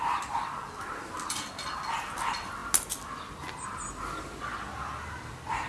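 Light clinks and clicks of a pony's driving harness and its buckles being handled and adjusted, the sharpest click about two and a half seconds in, over faint animal calls in the background.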